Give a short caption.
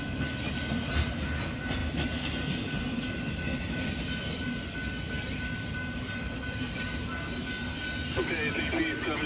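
Steady rumble of a Union Pacific coal train.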